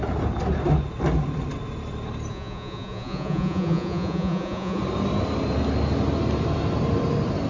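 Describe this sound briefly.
Lodal EVO garbage truck's engine running and pulling forward.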